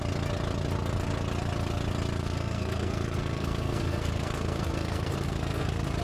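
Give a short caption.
Small engine of a motorized outrigger boat running steadily under way.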